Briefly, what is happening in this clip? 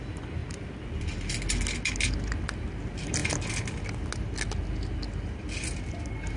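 A cat eating dry kibble from a stainless steel dish.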